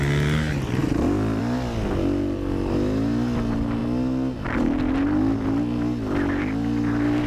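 KTM dirt bike engine under load in soft sand, the revs climbing and dropping back several times as the throttle is worked.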